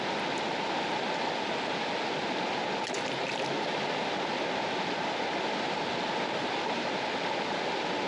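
River water flowing with a steady, dense rush. A short cluster of sharp clicks comes about three seconds in.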